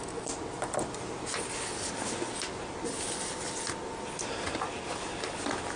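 Multimeter test leads and probes being handled: a series of light, separate clicks and taps, with a stretch of soft rustling near the middle.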